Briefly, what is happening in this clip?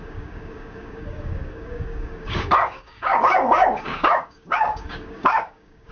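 Small dog barking.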